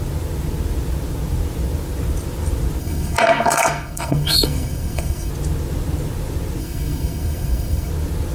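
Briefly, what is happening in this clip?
Small circuit board handled and turned over in the fingers.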